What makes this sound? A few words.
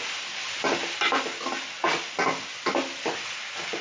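stirring pan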